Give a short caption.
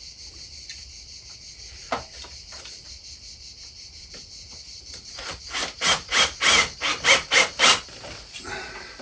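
Insects chirring steadily and high-pitched throughout.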